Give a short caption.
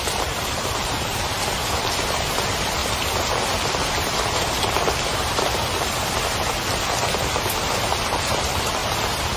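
Steady rain, an even dense hiss of many falling drops.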